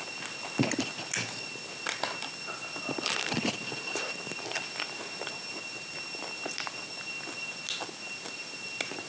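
Close-up eating sounds of a chocolate-coated ice cream bar: scattered crisp bites and crackles of the chocolate shell and wet mouth noises, at irregular intervals. A faint steady high whine runs underneath.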